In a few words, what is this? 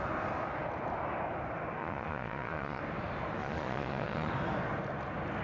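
jet airliner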